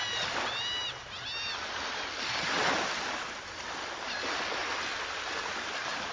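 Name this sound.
water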